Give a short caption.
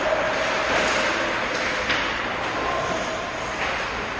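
Ice hockey play in an echoing indoor rink: a steady wash of skates on the ice, a few sharp knocks of sticks or puck, and distant shouting voices.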